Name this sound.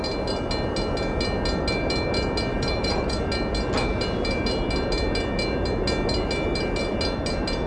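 train horn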